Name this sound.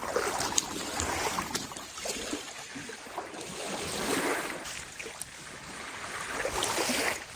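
lake waves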